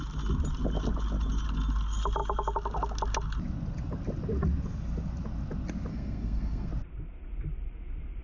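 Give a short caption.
Underwater sound from a submerged action camera: a steady low rumble with scattered sharp clicks and crackles, including quick runs of rapid clicks.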